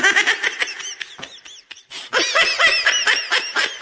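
A girl laughing hard in rapid, high-pitched bursts. There are two fits, the second starting about halfway through and running longer.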